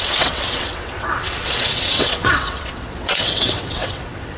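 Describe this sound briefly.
Wood fire burning, crackling and hissing with irregular sharp pops.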